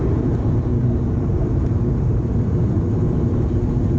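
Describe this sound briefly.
Turboprop airliner's engines and propellers running steadily at high power during the take-off roll, heard from inside the cabin: a loud, even rumble with a low propeller hum.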